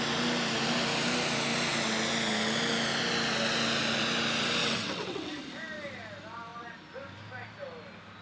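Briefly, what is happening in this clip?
Turbocharged diesel engine of a Pro Stock pulling tractor at full power as it pulls a weight-transfer sled, with a high turbo whine rising over the engine. The engine pitch climbs, drops.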